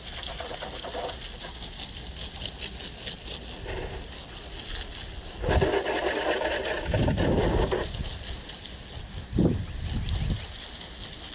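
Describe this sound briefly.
Water from a garden-hose spray nozzle spattering onto Exmark mower decks, wheels and wet pavement, a steady hiss. A few louder low bumps break in.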